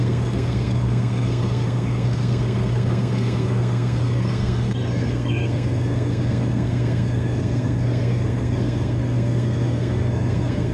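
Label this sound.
guinea keet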